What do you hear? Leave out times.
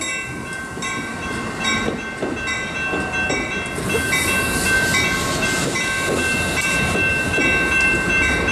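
Train rolling past on street-level track with a steady rumble and a steady high-pitched ringing tone underneath.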